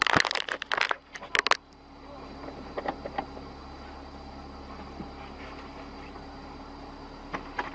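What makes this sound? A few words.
dashcam and horn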